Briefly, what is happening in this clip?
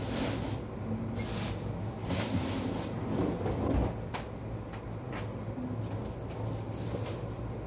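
Kitchen handling sounds at the counter: rustling and light clatter.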